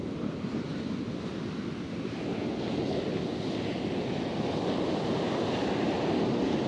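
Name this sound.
ocean surf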